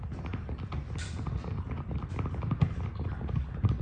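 Boston terrier chewing a corn-on-the-cob chew toy: irregular small clicks and creaks of teeth gnawing on the toy.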